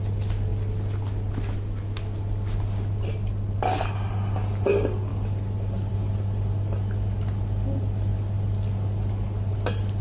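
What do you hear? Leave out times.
Puppy chewing and crunching a raw chicken wing, the bones cracking and the wing clacking against the concrete floor.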